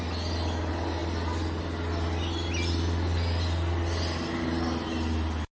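Birds chirping in short high calls over a steady low hum; the sound cuts off abruptly near the end.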